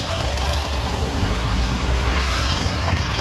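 Busy street noise: a steady low rumble of nearby cars and scooters, with faint chatter from the crowd around.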